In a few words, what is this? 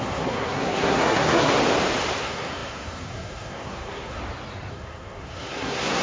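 sea waves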